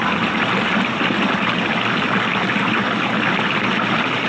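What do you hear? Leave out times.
Water from a fountain's arcing jets splashing steadily into the pool below, an even, unbroken rush.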